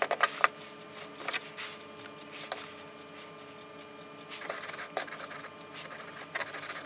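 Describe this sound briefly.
Hot plastic-welder tip scraping and rasping over metal wire mesh as it is pressed into the softened polyethylene wall of a water tank, in irregular bursts with short pauses between strokes.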